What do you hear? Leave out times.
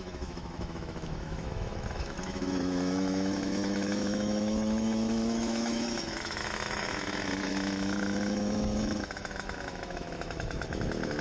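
Motorcycle engine on the move.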